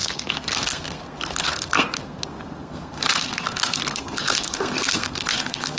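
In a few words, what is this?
plastic wrapper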